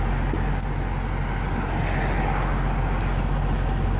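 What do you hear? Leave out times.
Freeway traffic noise.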